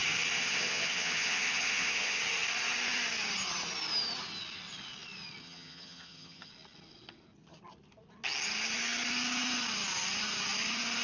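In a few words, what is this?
angle grinder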